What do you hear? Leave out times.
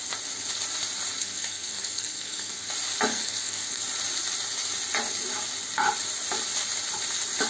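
Chopped capsicum and ginger-garlic sizzling in hot oil in a kadai, with a steady high hiss.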